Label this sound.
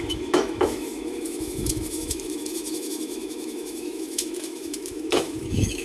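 forge fire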